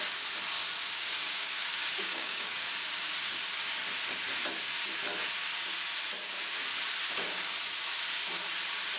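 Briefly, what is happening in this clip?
Mixed vegetables sizzling in a kadai over a high gas flame, with a spatula scraping and knocking against the pan as they are stirred.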